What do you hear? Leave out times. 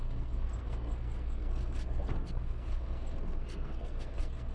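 Isuzu Giga truck's diesel engine and drivetrain as heard inside the moving cab: a steady low rumble with a faint steady whine above it, and light rattling clicks.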